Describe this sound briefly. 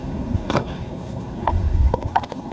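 Wooden pestle pounding garlic in a wooden mortar.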